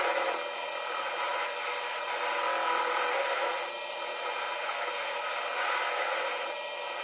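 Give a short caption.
Metal lathe running and cutting, a carbide insert turning a round part with a steady machine noise.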